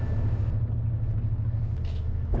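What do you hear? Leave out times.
Steady low rumble and hum of a ship's engines and bridge equipment, with faint voices.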